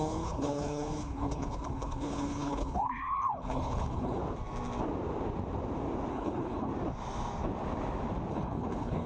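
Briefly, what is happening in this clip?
Sport quad engines running along the road, a Yamaha YFZ450 among them.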